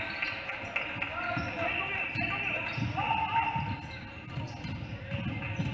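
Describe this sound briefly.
Basketball being dribbled on a hardwood gym floor, repeated thumps under voices of players and spectators echoing in a large gymnasium.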